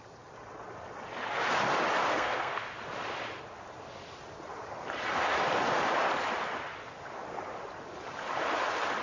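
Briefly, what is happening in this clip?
Ocean surf.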